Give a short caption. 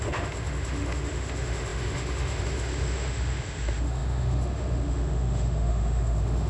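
Distant hydraulic excavator working, its diesel engine giving a steady low rumble.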